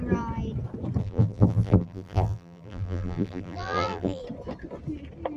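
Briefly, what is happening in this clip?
Jeep Wrangler's V6 engine running at low revs as the Jeep crawls over a rough, rutted trail, heard from inside the cabin, with intermittent low rumble and scattered knocks and creaks from the body and suspension.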